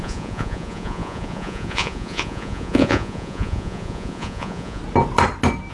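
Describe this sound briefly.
Eggs cracked one after the other against the rim of a glass mixing bowl.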